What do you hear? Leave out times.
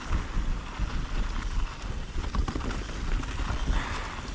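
Wind buffeting the microphone in a heavy, gusting low rumble while a mountain bike rolls fast over dirt singletrack, its tyres and frame giving a steady rattle and chatter.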